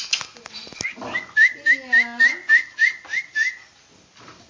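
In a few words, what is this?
cat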